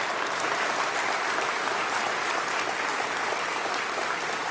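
Audience applauding, a dense steady clapping that eases off slightly toward the end.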